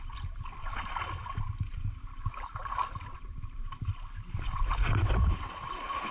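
River water sloshing and splashing around people wading with a fishing net, with one louder, deep surge of water about four and a half seconds in.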